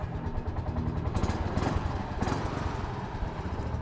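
Auto rickshaw's small engine running with a rapid, even putt-putt as the rickshaw pulls away. A few sharp clicks or knocks come in the middle.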